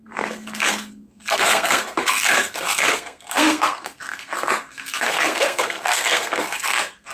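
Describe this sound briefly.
Long latex modelling balloon being twisted by hand into small round bubbles: the rubber rubs and squeaks against itself and the fingers in a string of irregular rasps with short pauses.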